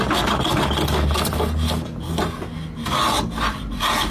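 Metal hand plane with a freshly sharpened blade taking quick short strokes against the grain of a wooden block, shaving the wood; the strokes come in two runs with a quieter lull about halfway. It cuts smoothly, the sign of a keen edge.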